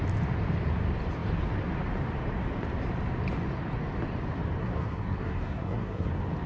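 Steady urban outdoor background noise, a low rumble of city traffic with a few faint ticks.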